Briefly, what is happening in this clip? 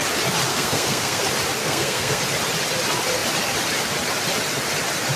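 Fast-flowing river rapids rushing and churning over rocks: a steady, unbroken rush of water.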